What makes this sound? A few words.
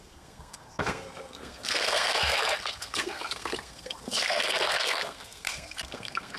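pouring water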